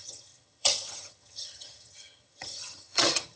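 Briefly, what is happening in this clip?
Wooden spatula and spoon tossing noodles in a metal wok: irregular knocks and scrapes of wood against the pan.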